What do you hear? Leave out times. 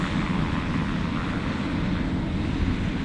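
Single-engine turboprop of a Pilatus PC-12 NG running at low taxi power, a steady propeller drone.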